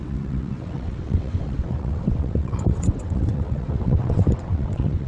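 Low wind rumble on the microphone with scattered light clicks and knocks from hands handling a small caught fish, most of them in the second half.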